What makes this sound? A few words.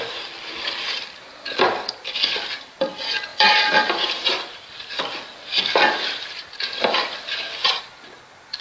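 stirring spoon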